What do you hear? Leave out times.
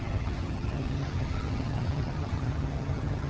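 A passing vehicle's engine.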